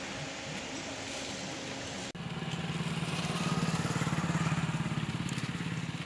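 A vehicle engine running nearby with a fast, even pulsing hum. It starts abruptly about two seconds in, is loudest around the middle, then eases a little. Before it there is a quieter steady background hum.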